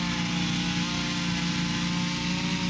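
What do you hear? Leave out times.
Two-stroke firefighting power saw running at high speed while cutting through a shingled roof to open a ventilation hole. Its pitch sags and recovers several times as the blade loads up in the cut.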